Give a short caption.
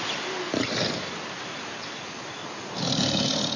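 Sea surf washing in slow swells.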